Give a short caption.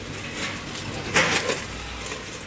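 Multihead combination weigher running on a line of small plastic medical parts.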